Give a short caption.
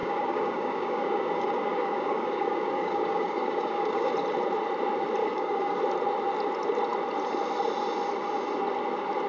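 Steady underwater drone of the plant's running intake pumps, with a fixed hum heard through the water.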